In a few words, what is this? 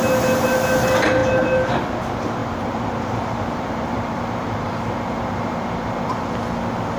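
train doors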